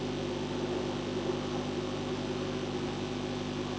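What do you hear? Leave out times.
Steady electrical hum with an even hiss, several low tones held level and unchanging.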